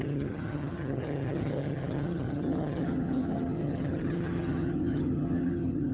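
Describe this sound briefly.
Off-road motorcycle engine running hard, its pitch rising and falling again and again as the throttle is worked and gears change.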